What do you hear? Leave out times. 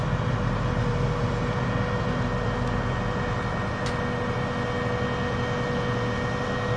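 Boom truck's engine running steadily at low revs, with a constant hum and an even whine over it, and a few faint clicks.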